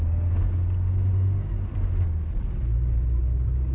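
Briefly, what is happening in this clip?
Vehicle engine and road noise while driving, the engine note climbing several times as the vehicle speeds up through the gears.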